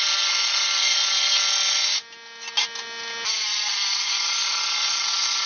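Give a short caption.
Pneumatic air chisel fitted with a homemade rounded ball-nose bit, hammering a hammer-finish texture into a quarter-inch steel plate.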